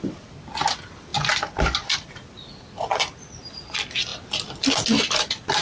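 Paper and crafting supplies being handled and shuffled about on a desk during a search for a stamp: an irregular run of short rustles, crinkles and light knocks.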